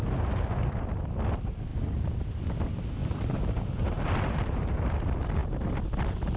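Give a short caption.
Ocean surf breaking and washing up the beach, under heavy wind buffeting the microphone.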